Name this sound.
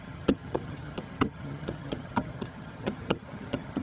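guitar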